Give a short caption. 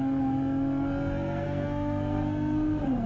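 Infiniti G35 coupe's VQ V6 through a straight-pipe exhaust, heard from inside the cabin.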